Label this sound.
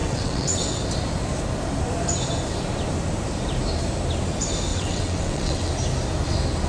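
bird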